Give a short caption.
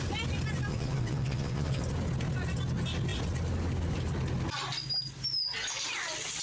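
Jeepney engine and road noise heard from inside the open-sided passenger cabin while riding, a loud, steady low rumble.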